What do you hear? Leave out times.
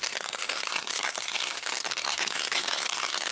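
Sleet and ice pellets hitting the fabric of a pop-up hunting blind: a dense, steady crackle of tiny hits.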